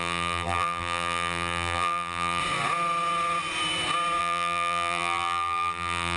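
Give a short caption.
Yamaha KT100 two-stroke racing kart engines at full race pace, the camera kart's own engine loudest, dropping off and picking up again several times through the corners.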